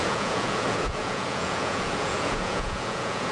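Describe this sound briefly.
Heritage tram running along its tracks, heard from inside the passenger car: a steady rumble of wheels on rails and running gear.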